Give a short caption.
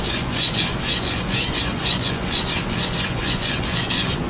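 A steel knife blade scraping back and forth across a whetstone, a rapid rasping stroke after stroke.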